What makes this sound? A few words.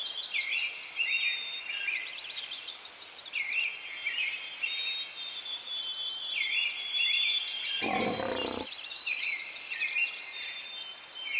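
lion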